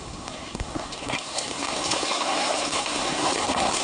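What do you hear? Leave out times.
Mountain bike ridden over a rough dirt forest trail: tyres rolling and crunching on dirt, with frequent sharp rattles and knocks from the bike and the handlebar-mounted camera as it runs over bumps and roots.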